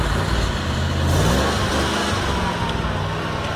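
1979 Ford F-150 pickup's engine revving up about a second in, then running steadily as the truck drives off through the snow.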